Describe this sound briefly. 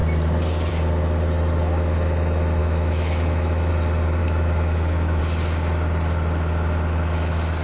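Engine of heavy road-paving equipment running steadily.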